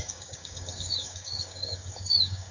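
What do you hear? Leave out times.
Small birds chirping repeatedly in short calls.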